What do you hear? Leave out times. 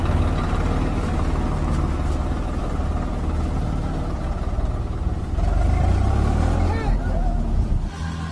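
Diesel tractor engines running under load while hauling a heavily loaded sugarcane trailer.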